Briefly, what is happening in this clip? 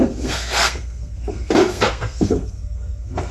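Irregular knocks and clatters of tools and parts being handled on a workbench, a dozen or so.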